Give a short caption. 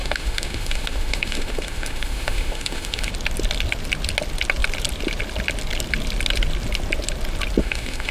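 Sea water sloshing and gurgling around a snorkeler's camera, with a steady scatter of small crackling clicks.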